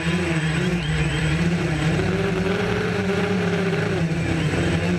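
DJI Phantom quadcopter's electric motors and propellers whirring loudly, heard close-up from the camera on the drone itself, the pitch wavering up and down as the motor speeds change.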